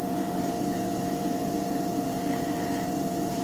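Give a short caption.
Steady background hum holding a few fixed pitches over a faint hiss: room tone.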